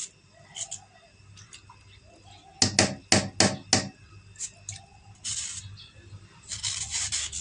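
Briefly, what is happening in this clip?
A metal spoon scraping soaked sago pearls off a stainless-steel mesh strainer, in irregular rasping strokes.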